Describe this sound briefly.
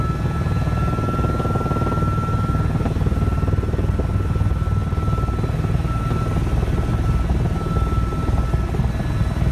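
Helicopter in flight heard from inside the cabin: steady loud low rotor and engine noise with a thin steady high whine on top.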